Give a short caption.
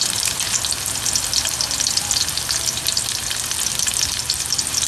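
Chopped garlic and red onion sizzling and crackling in hot oil in a metal wok.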